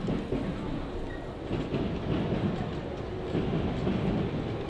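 A train passing, a continuous low rumble of rail traffic.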